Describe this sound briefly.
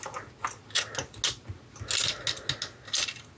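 Small clicks and rattles of a scale-model dozer's track and running gear being handled and fitted by hand.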